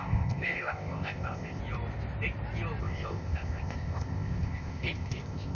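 Cabin noise of a Hokkaido Shinkansen train running at speed: a steady low rumble, with passengers' voices chattering faintly over it.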